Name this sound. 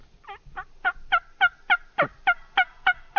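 turkey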